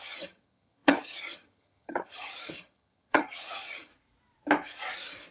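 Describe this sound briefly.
Hand plane shaving wood: separate strokes with short pauses between them.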